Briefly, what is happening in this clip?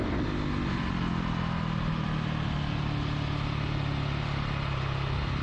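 KTM 690 SMC R's single-cylinder four-stroke engine through a full LeoVince exhaust, ridden hard along a winding road. Its pitch climbs steeply several times under acceleration and drops back between, as the rider opens the throttle out of bends and rolls off for the next.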